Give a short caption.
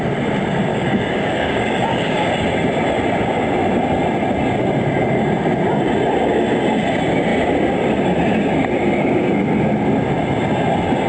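Passenger train coaches rolling past close by at speed: a loud, steady rumble and hiss of wheels on rail.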